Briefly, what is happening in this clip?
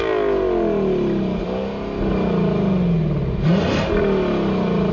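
The Lexus LC500's 5.0-litre naturally aspirated V8 is being revved over and over while the car stands still. Each rev climbs sharply and falls back toward idle.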